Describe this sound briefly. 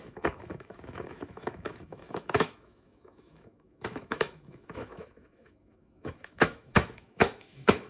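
A baby's hands slapping and tapping a cardboard toy box with a clear plastic window: irregular sharp taps.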